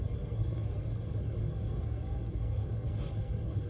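A steady low mechanical hum, even throughout, with nothing else standing out.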